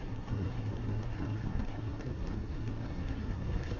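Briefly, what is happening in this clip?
Motorcycle engine running steadily while riding, a deep low drone under a constant rush of wind and road noise.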